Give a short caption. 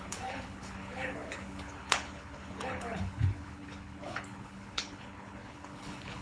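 A long steel pulling rod clicking and knocking against the bricks and ware inside a wood-fired anagama kiln as a tea bowl is fished out of the firing hole. There are a few sharp clicks.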